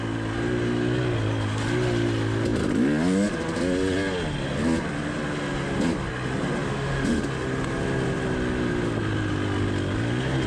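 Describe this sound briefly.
Two-stroke 300cc dirt bike engine, a fuel-injected Husqvarna TE 300i, running under a rider's throttle.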